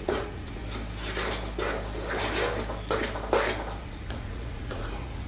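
Wooden spatula stirring thick semolina kesari in a non-stick pan, giving soft wet squishing strokes about twice a second. The mixture is loosening as the freshly added sugar melts into it.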